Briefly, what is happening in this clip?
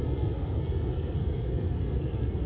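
E-8C JSTARS, a four-engine Boeing 707-based jet, climbing out after takeoff.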